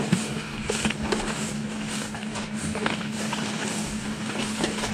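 Bow-mounted Minn Kota electric trolling motor running with a steady hum, moving the bass boat up toward the bank, over light water noise and a few faint ticks.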